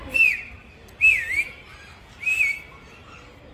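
A pigeon keeper whistling at his flock in flight: three short, loud whistles about a second apart, the middle one dipping in pitch and rising again.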